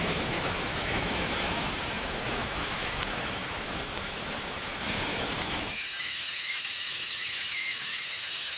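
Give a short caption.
Drill press running, its bit drilling holes through the thin plastic sides of channel letters.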